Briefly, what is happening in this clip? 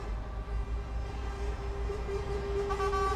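Heavy trucks in a slow convoy passing close by with their diesel engines running while they sound air horns.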